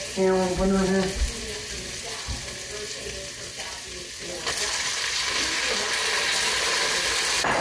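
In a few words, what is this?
frying food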